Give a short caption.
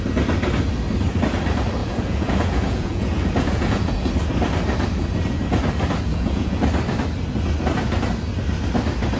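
Loaded covered hopper cars of a freight train rolling past close by: a steady heavy rumble with a continuous run of clacks as the wheels cross rail joints.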